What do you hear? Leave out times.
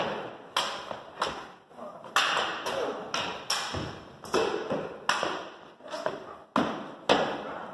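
Spear and sword striking a round wooden shield and each other in a mock fight.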